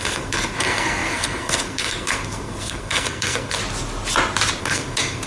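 A deck of tarot cards being shuffled by hand: faint, irregular card flicks and clicks, with a sharper snap about four seconds in.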